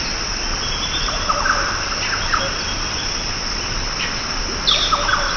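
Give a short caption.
Bush soundscape.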